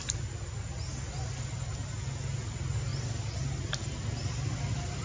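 Outdoor ambience: a steady low rumble under a constant thin high whine, with a few faint short rising chirps and a few sharp clicks near the start and about four seconds in.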